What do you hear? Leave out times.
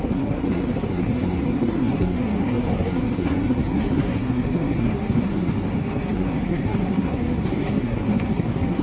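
A motor runs steadily with a low, fast-pulsing drone.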